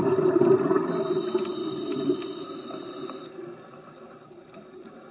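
Scuba diver's breathing through a regulator, heard on the underwater camera: a loud bubbling rush of exhaled air, with a hiss of air through the regulator from about a second in. Both fade out by about three and a half seconds in.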